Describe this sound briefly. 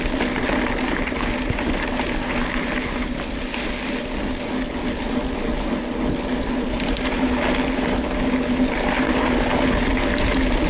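Mountain bike riding along a dirt trail: tyres rolling over loose dirt with a steady rushing noise, and the bike knocking and rattling over bumps now and then.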